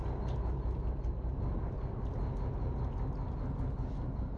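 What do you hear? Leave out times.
Fishing boat's engine running steadily, a constant low drone that holds the same level throughout.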